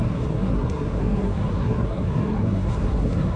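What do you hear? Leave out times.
A car being driven, heard from inside the cabin: a steady low rumble of engine and road noise.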